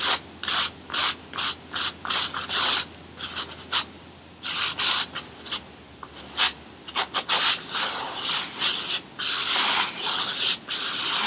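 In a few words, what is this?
paintbrush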